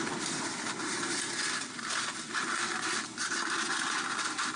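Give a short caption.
Folded origami paper rustling and crinkling in the hands as sonobe units are worked together, tabs pushed into pockets to close a modular cube. Soft, irregular crackles and scrapes.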